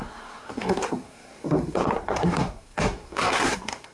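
A large vinyl figure being handled and put back into clear plastic packaging: a few dull thunks and plastic handling noises.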